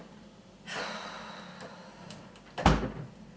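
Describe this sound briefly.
A door being handled.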